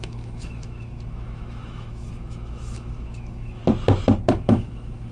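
Five quick, sharp knocks on a tabletop, all within about a second, about three and a half seconds in, over a low steady hum.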